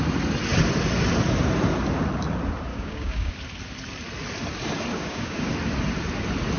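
Wind buffeting the microphone over surf breaking on the beach, easing for a couple of seconds around the middle.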